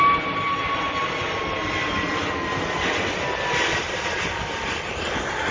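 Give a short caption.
British Airways Airbus A320-family twin-engine jet climbing out after take-off. Steady jet engine noise with a whine that slowly falls in pitch as the aircraft moves away.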